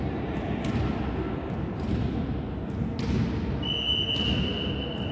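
A volleyball thuds on the hall floor a few times, each thud echoing. About three and a half seconds in, a referee's whistle blows one long, steady blast, the signal for the serve.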